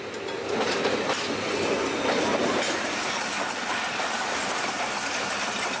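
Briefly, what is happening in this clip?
A train passing close by.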